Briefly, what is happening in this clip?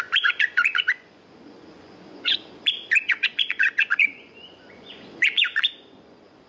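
Caged decoy bulbul singing.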